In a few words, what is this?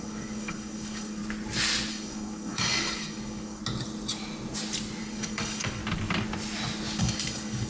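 dishes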